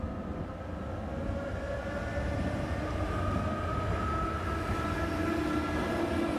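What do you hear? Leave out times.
Passenger train of coaches rolling past over a level crossing.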